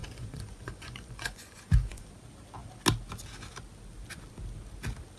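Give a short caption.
Light clicks and taps of fingers and a screwdriver on the metal case of a Sony WM-EX900 cassette Walkman as its battery compartment is pried loose. The clicks are scattered.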